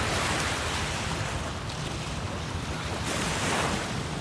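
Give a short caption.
Small ocean waves breaking and washing up a sandy beach.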